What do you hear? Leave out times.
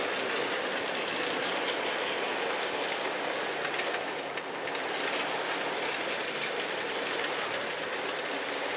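Model freight train rolling along the layout's track.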